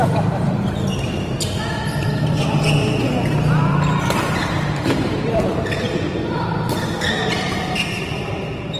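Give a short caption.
Badminton rackets striking a shuttlecock during rallies: repeated sharp hits at irregular intervals, echoing in a large hall, over a steady murmur of voices from players on the surrounding courts.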